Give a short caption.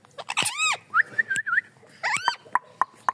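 Rose-ringed (Indian ringneck) parakeet calling: a string of short, sharp screeches that rise and fall in pitch, several in quick succession.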